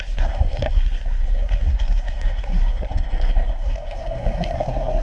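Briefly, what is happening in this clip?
Underwater sound picked up through a camera's housing.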